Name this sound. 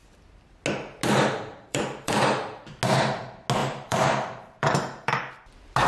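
paint scraping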